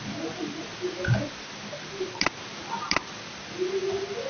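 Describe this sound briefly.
Computer keyboard typing in several short bursts of rapid keystrokes, with single sharp clicks in between from mouse clicks.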